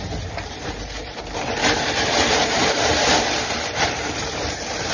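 Soft rustling and handling noise: a towel and gloved hands moving around the shoulders and hair, under a steady hiss, a little louder from about one and a half seconds in.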